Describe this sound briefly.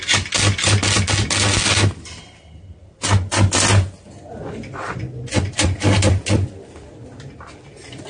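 Electric arc welding on a wrought-iron gate: four short bursts of sputtering crackle, each with a low electrical hum under it.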